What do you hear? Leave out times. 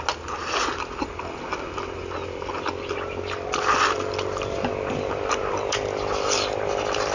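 Two people eating fast: chewing, slurping rice noodles and biting crunchy roast pork, with many short crunches and clicks scattered throughout.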